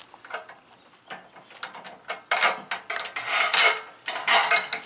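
Steel bolt and washers clinking and scraping against the aluminium gazebo frame as the bolt is fitted through the beam: a few light clicks at first, then a denser run of metallic clatter in the second half.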